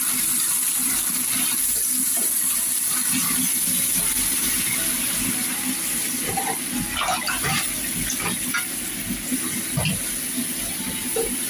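Garlic, ginger and onion paste sizzling in hot oil, stirred with a wooden spatula. The sizzle is steady and eases off about halfway through, after which the spatula scrapes and taps against the pan a few times.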